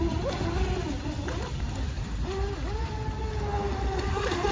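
Radio-controlled speedboat's motor running at speed, a steady whine that briefly dips in pitch about one and a half seconds in and again near the three-second mark as the throttle changes.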